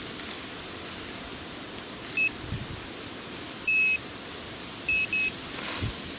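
Chinese handheld pinpointer probe beeping as it is worked through the soil of a dig hole: single short beeps about two, three and a half and five seconds in, then a quick run of beeps near the end as it closes on the target, a Mosin rifle cartridge case.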